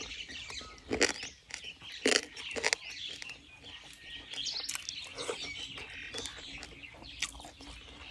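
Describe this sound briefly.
Birds chirping steadily in the background.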